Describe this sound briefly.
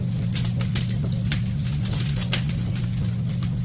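Wood fire burning in a metal chiminea-style fire pit, crackling with irregular sharp pops over a steady low hum.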